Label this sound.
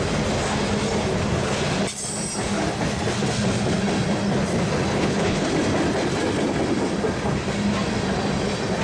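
freight train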